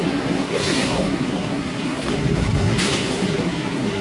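Low, steady rumble of motor vehicle noise, with two brief sharp scuffs, one about a second in and one near three seconds.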